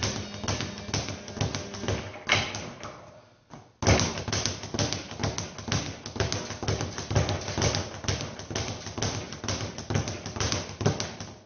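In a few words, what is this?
speed bag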